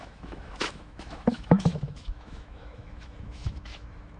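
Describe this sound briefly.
Footsteps on concrete paving stones while plastic traffic cones are set down over drain covers.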